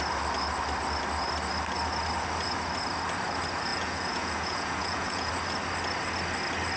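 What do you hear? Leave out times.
Loaded freight train rolling past, steel wheels grinding on the rails as heavy scrap gondolas go by, with a low steady rumble underneath.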